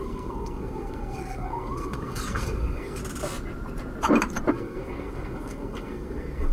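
Trading cards and plastic card holders being handled: rustling and a few sharp clicks, the loudest about four seconds in. Underneath is a faint wailing tone that falls and then rises in pitch.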